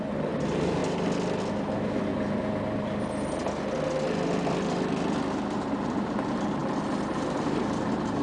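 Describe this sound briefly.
Scania CN113ALB city bus heard from inside the passenger cabin, its diesel engine running steadily as it creeps along in traffic.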